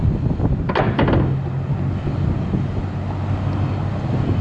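A steady low engine hum, with a short run of light clicks about a second in.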